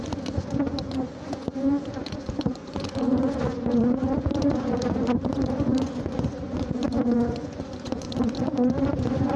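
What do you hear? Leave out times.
Large numbers of defensive Africanized honey bees buzzing around an opened hive, a dense steady hum whose pitch wavers up and down as bees fly close past the microphone. The loud, sustained buzz is the sign of an agitated colony defending its honey.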